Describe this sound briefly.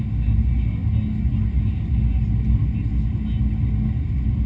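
Steady low rumble inside a Boeing 777-200 airliner's cabin during descent: engine and airflow noise with a constant low hum underneath.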